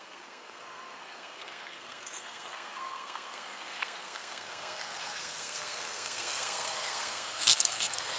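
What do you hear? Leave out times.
HO-scale model train running on its track, heard from a camera riding on the train.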